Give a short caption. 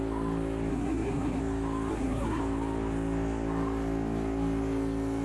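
Pump motor of a power sprayer running steadily while liquid fertilizer is sprayed through a hand spray wand.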